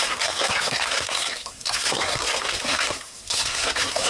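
Slotted spoon stirring raw seasoned meat in a large steel pot: wet squelching and metal scraping, broken by two brief pauses.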